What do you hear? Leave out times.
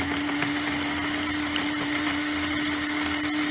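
Electric blade coffee grinder running at a steady pitch, grinding whole black peppercorns and dried tangerine peel. The hard grains rattle against the blade and cup over the motor hum.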